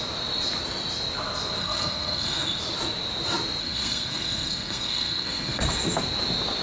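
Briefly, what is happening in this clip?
Crickets chirring steadily in a high, pulsing trill.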